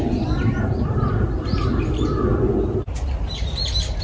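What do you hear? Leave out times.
Small birds chirping in the woodland, with short high calls scattered and repeating, over a steady low background rumble.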